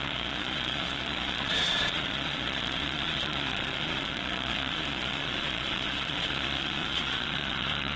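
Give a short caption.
Small engine of a trenching machine running steadily as it cuts a trench and lays drip irrigation line.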